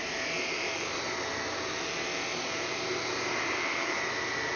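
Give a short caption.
Shark Apex Powered Lift-Away DuoClean Zero-M vacuum running with its power nozzle pushed over a low-pile rug.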